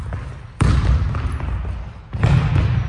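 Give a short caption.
Basketball bouncing on a hardwood gym floor: irregular dribbles and thumps, each ringing briefly in the large hall.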